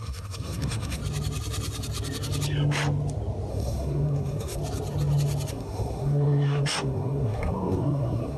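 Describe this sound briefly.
Brass wire brush scrubbing the small metal plunger of an outboard carburetor: a run of fine scratching strokes, broken by a few sharp clicks.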